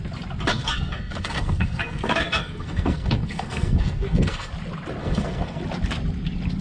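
Calamansi juice poured from a mug into a pot of fish soup, with a plastic ladle and the mug knocking against the aluminium pot several times, over a steady low rumble.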